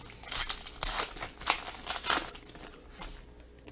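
Foil wrapper of a football trading-card pack crinkling and tearing as it is ripped open by hand, in several short bursts.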